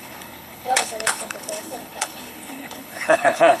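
Four single hand claps at uneven gaps, sharp and separate. They are a clap hearing test: one person claps behind the listener, who claps back each time she hears it. Brief murmured voices and a laugh come near the end.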